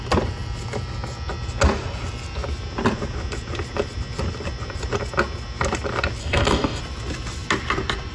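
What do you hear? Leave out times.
A ratchet with a T30 Torx bit clicking as the engine-cover fasteners are unscrewed.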